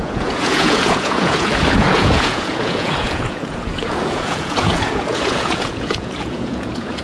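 River water rushing, with wind buffeting the microphone; the noise swells for a couple of seconds about half a second in, and a few sharp ticks sound above it.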